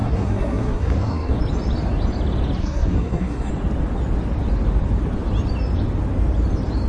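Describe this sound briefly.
City park ambience: a steady low rumble like distant traffic, with small birds chirping on and off over it.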